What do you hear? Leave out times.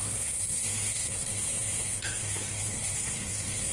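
Minced garlic sizzling in hot oil in a frying pan as it is fried until golden, stirred with chopsticks; a steady hiss with a few light clicks.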